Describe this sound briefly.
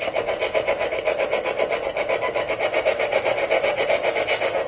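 Ghost box radio sweeping through stations: steady choppy static broken into a rapid, even pulse, listened to for a spoken answer.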